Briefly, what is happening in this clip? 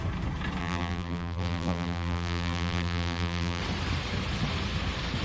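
Kubota M6040SU tractor's diesel engine running steadily under load while its rear rotary tiller churns wet paddy mud and water, a continuous splashing hiss over the engine.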